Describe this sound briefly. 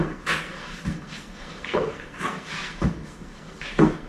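Trainers stepping and tapping on rubber gym floor tiles.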